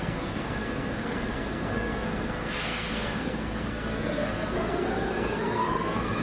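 R68 subway train standing at a station platform with its doors open: a steady hum, a short hiss of air about two and a half seconds in, then a rising whine from about four and a half seconds in.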